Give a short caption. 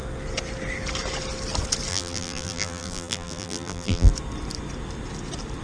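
A hooked fish splashing at the water's surface beside a kayak as it is hand-landed, with water sloshing and scattered splashes over a steady rumble of wind on the microphone.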